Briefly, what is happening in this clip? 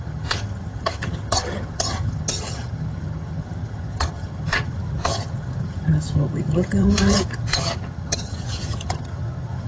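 Beef heart sizzling in a wok.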